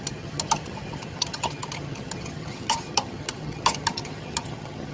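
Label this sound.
spoon and mug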